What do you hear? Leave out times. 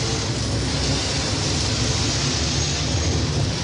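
Heavy mining haul truck running on the move: a loud, steady low engine and drivetrain rumble.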